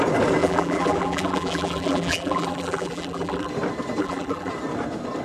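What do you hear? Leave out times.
A steam road engine driving slowly past, its iron wheels and motion clattering with a rhythmic, train-like chuff.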